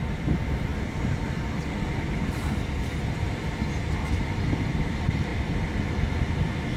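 MÁV M61 NOHAB diesel-electric locomotive, with its EMD 567 two-stroke V16 diesel engine, approaching at low speed with a steady low engine sound that grows a little louder near the end.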